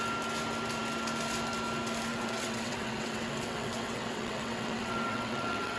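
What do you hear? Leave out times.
Vacuum cleaner running steadily, with a low hum and a high whine that drops out now and then, as it sucks up paper confetti and small beads, which crackle as they are drawn into the nozzle.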